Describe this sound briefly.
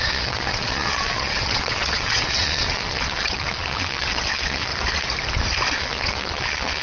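Floodwater sloshing and trickling, with small splashes throughout, as a German Shepherd searches through it for a lost ball, over a steady low rumble.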